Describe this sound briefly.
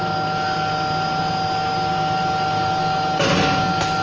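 Lab melt spinning machine running with a steady hum carrying several fixed tones from its winding and traversing drive and fans.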